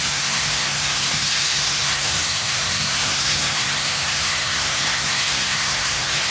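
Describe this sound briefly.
Slender waterfall's thin veil of water falling and splashing, a steady rushing hiss.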